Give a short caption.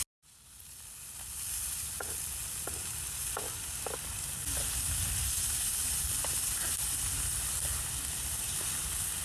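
Diced chicken breast sizzling as it fries in a wok over a wood fire, with the wooden spatula's occasional light taps and scrapes against the pan as it is stirred.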